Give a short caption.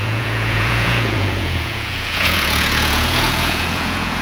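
A small box truck drives past close by.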